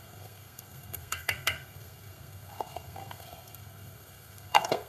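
Mushrooms cooking in a pot on a gas stove with a faint, steady sizzle. A few sharp metallic clinks come about one and a half seconds in, and a spatula scrapes and stirs in the pot near the end.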